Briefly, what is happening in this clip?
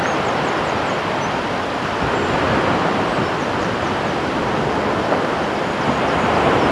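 Surf washing onto a sandy beach.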